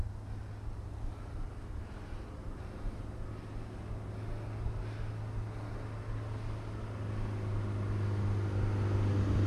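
Steady low rumble of wind and riding noise on a bike-mounted action camera's microphone. A motor vehicle grows steadily louder from about two thirds of the way in, peaking near the end as it approaches.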